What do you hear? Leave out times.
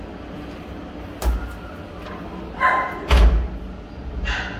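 2.5-week-old puppies whimpering.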